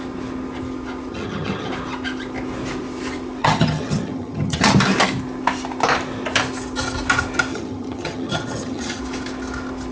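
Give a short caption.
Cotton swab scrubbing and rubbing on a cassette deck's tape head and transport parts. Irregular small clicks and taps from handling the mechanism.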